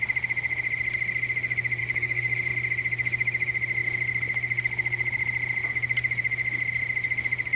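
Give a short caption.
Insects trilling in a steady, unbroken high-pitched chorus over a low steady hum.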